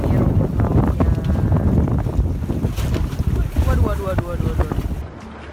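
Strong wind buffeting the microphone aboard a small boat on a choppy sea, a loud, ragged rumble with brief snatches of voices. It drops away abruptly near the end.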